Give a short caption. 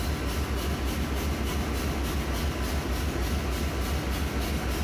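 Ship's engine-room machinery running: a steady, loud low rumble with a dense hiss over it and a few faint steady tones, without let-up.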